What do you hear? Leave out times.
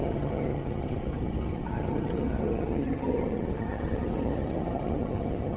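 Steady low rumble with faint murmured voices in the background.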